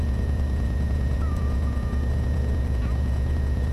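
Piper Saratoga's single piston engine and propeller running at low power on the ground before the takeoff run, a steady low drone heard through the cockpit intercom. A faint steady high whine of intercom interference runs under it.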